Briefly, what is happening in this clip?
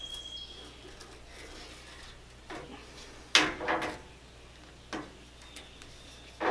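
A spline roller and hands pressing spline and screen mesh into a window-screen frame: scattered clicks and knocks with rolling and scraping between.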